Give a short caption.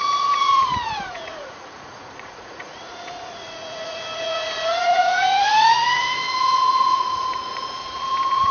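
Electric ducted fan of a micro RC jet (a UMX micro F-16 EDF unit) whining in flight.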